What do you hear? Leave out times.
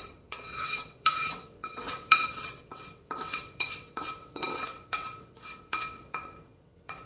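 Toasted rice being scraped and tapped out of a frying pan into a pot: rapid, uneven scrapes and knocks of a utensil on the pan.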